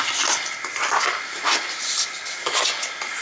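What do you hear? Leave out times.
Hands handling cardboard packaging and an Apple Pencil on a desk.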